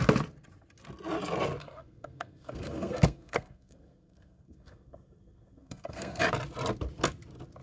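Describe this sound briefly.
Clicks, scrapes and knocks of a toy remote-control excavator's plastic parts being handled and worked with a small screwdriver.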